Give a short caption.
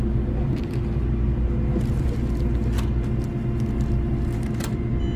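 Steady low machinery hum with a few light clicks and taps scattered through it.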